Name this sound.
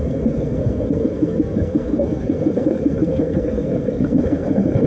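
underwater bubbles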